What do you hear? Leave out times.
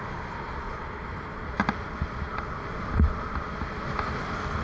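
Riding noise of a Raleigh Mustang Elite adventure bike on a road with traffic, picked up by a bike-mounted camera: a steady rush of wind and tyres that grows a little louder. Through it come a few sharp knocks.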